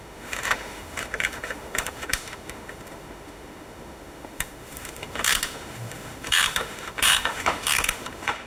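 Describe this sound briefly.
Hand ratchet with a 3/8-inch socket on an extension clicking in quick runs as it backs off small nuts on a plastic grille. The runs come in spurts with quieter pauses between them.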